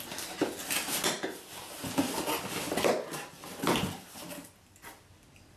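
A cardboard package being opened with an X-Acto knife: scraping and rustling with several sharp clicks and knocks, going quiet for the last second or so.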